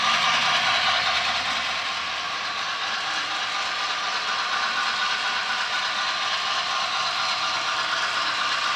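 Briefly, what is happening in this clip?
HO scale Bachmann Spectrum 2-6-0 model steam locomotive and its freight cars running on model track: a steady whir from the locomotive's motor and gears with the clatter of wheels on the rails.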